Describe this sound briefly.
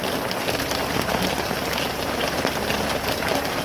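Steady heavy rain, an even rushing noise with a dense patter of individual drops.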